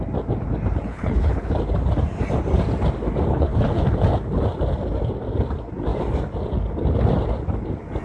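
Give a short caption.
Wind buffeting a phone's microphone, a loud gusty rumble, over the sound of road traffic going past.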